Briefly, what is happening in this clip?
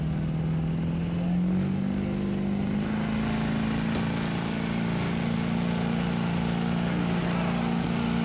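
A Ford Super Duty pickup's turbo diesel runs at high revs under heavy load while dragging a pulling sled, with a high turbo whistle over the engine.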